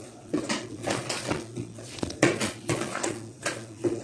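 Thick cake batter being stirred by hand in a glass bowl: soft, uneven scrapes and knocks of the utensil against the bowl, about three a second.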